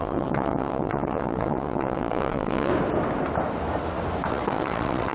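New Year's fireworks and firecrackers going off across a city, a continuous scatter of irregular pops and cracks over a steady rumble, with a few sharper, louder bangs in the middle.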